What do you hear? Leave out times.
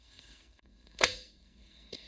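Aerosol spray can hissing in four short bursts onto a side-by-side shotgun's action and barrels.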